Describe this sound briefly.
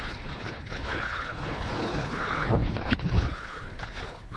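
Wind buffeting the microphone of a body-mounted camera on a fast freeride snowboard descent in powder, with the board hissing and scraping through the snow.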